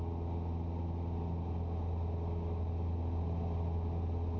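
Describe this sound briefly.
Cessna 150's four-cylinder air-cooled Continental O-200 engine and propeller in flight, a loud, steady drone heard from inside the cockpit.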